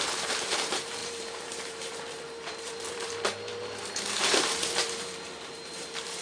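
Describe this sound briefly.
Upright vacuum cleaner running with a steady motor hum and a thin high whine, its brushroll sucking up small bits of cardboard from carpet in repeated loud bursts of crunching and crackling.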